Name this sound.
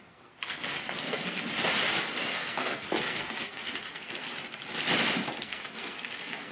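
plastic wrap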